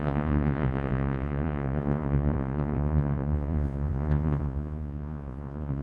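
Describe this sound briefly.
Thunderstorm: rolling thunder rumbling on without a break, with rain hissing behind it.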